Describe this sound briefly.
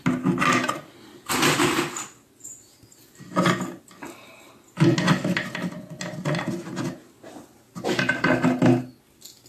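Small metal screws being handled and screwed into a pine frame by hand: irregular short bouts of clinking and scraping, with gaps between them.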